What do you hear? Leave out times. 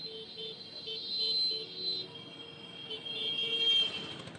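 Street noise.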